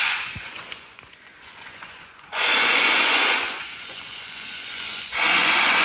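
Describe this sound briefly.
A person breathing heavily close to the microphone.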